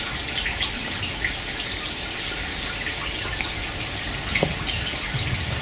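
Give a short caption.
Water from an onyx limestone bubbling-stone fountain welling out of the bore in the top and trickling and dripping down the stone's layered ledges onto gravel, a steady splashing patter.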